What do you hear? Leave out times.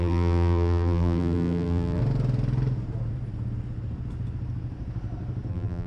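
Dirt bike engine running close by.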